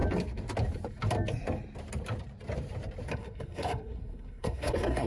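Irregular knocks, clicks and rustling from handling and movement inside the vehicle's cab, with no steady rhythm.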